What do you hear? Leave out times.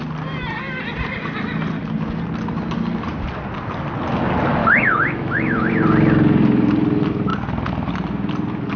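Street traffic going past.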